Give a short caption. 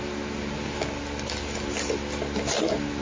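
Paper rustling and tearing as a padded mailer envelope is opened by hand, in a handful of short, irregular crinkles, over a steady low hum.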